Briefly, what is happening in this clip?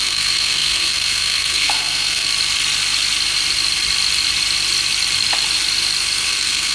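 Vibratory bowl feeder and linear track running: a steady mechanical buzz with a continuous metallic rattle as the metal parts are shaken along the stainless-steel track, with a few faint clicks.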